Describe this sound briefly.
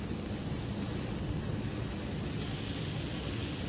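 Raw pork belly strips sizzling with a steady hiss as they are laid one after another on a preheated grill pan with metal tongs.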